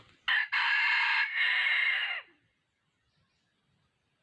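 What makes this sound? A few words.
rooster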